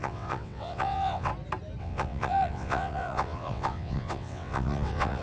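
Young girls' high-pitched voices shouting and calling out, with a run of sharp claps about three a second underneath.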